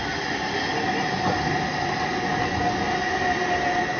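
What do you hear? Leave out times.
Steam locomotive 30541, a Southern Railway Q class 0-6-0, rolling slowly tender-first, with a thin steady squeal from its wheels on the rails.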